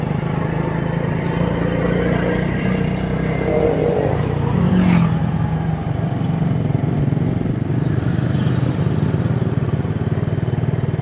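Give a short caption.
Small motorcycle engine running steadily while riding along a road.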